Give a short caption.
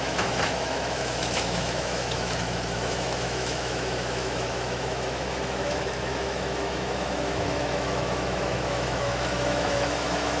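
Bobcat 773 skid-steer loader's diesel engine running steadily as it drives with a bucket load of brush.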